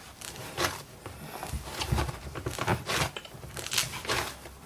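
Hands kneading a ball of bread-and-cheese paste on a laminate worktop: irregular squishing and tearing of the dough, with soft thumps as it is pushed down onto the surface.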